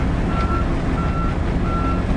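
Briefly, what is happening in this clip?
Mitsubishi Fuso self-loader truck reversing.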